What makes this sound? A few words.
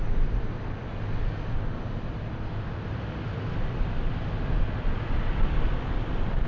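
jet engine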